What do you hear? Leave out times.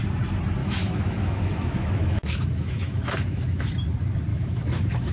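Steady low hum of a grocery store's background noise, with scattered soft clicks and rustles.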